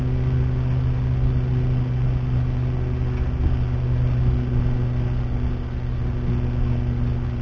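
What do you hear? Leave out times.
An engine running steadily: a low hum whose pitch wanders a little.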